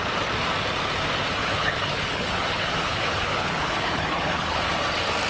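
Tractor engines running steadily as farm tractors drive past close by.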